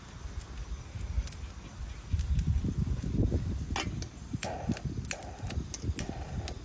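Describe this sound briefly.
Wood campfire crackling with scattered sharp pops. Low rushing puffs of air come a few times, as air is blown into the fire through a metal fire-blowing pipe.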